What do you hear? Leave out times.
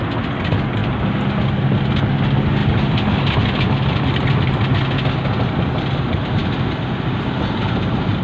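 Van cabin sound on the move: the engine's steady low hum under tyre and road noise, with scattered small rattles and knocks.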